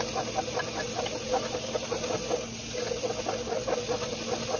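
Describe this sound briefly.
Wooden spoon stirring a thin milk-and-coconut-milk mixture in a pot on a hot plate, scraping the bottom in quick rhythmic strokes to keep it from scorching.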